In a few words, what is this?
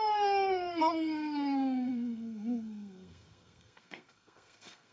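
voice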